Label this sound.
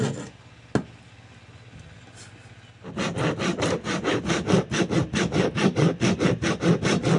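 handsaw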